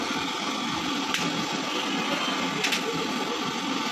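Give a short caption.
Handheld gas-can torch burning with a steady hiss as it heats a thin refrigeration pipe joint for brazing.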